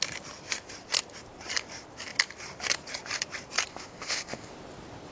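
A quick, irregular run of about twenty sharp, crisp snips, starting under half a second in and stopping about a second before the end.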